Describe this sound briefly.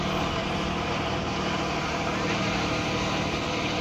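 Tour boat's engines droning steadily with a constant low hum, heard from the open deck with wind noise and the rush of the wake water.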